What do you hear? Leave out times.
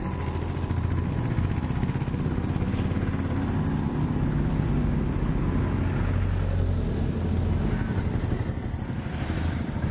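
Motorcycle and car engines running in busy road traffic close by, a steady, loud mix.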